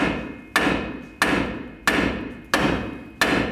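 Hammer blows on a truck's steering knuckle, seven evenly paced strikes about a second and a half apart, each with a short metallic ring. The blows are meant to shock the lower ball joint's tapered stud loose from the knuckle.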